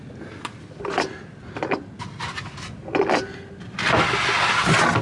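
A few sharp clicks, then a vehicle door being opened, with a steady rushing sound for about a second and a half near the end.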